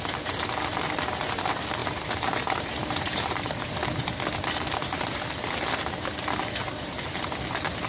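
Rain falling on an umbrella's fabric canopy: a steady hiss of rain with a dense, irregular scatter of sharp drop taps.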